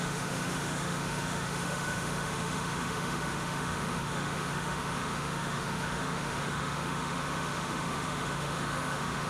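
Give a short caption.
Wood-Mizer LT40 portable band sawmill running steadily while sawing a cherry log.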